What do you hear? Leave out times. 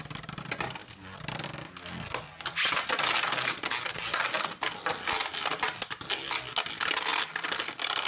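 Plastic Beyblade Burst spinning tops battling in a Hasbro Rail Rush Beystadium.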